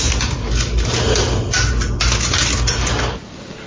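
A ratchet and extension turning out the tube tools seated in the bare aluminium engine case, an irregular run of sharp metallic clicks and clinks. It cuts off suddenly about three and a half seconds in.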